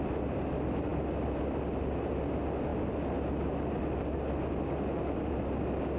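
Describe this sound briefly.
Tecnam P92 light aircraft's piston engine and propeller droning steadily in flight, the sound unchanging in pitch and loudness.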